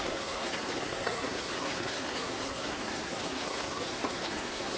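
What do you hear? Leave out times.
Steady rain, a dense even hiss of falling rain that runs unbroken.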